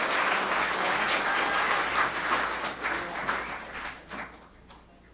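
Congregation applauding, the clapping thinning to scattered claps and dying away about four seconds in.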